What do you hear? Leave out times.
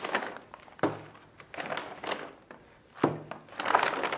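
A brown paper grocery bag rustling and crinkling in repeated bursts as lunch items are pulled out of it, with a few dull knocks as items are set down on a wooden table.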